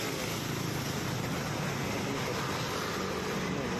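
Steady road traffic: motorcycle and car engines running close by in slow traffic.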